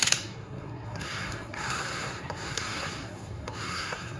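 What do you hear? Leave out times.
Small electric motors and plastic gearboxes of toy RC construction vehicles whirring in short spurts, each whine rising and falling in pitch as a movement starts and stops.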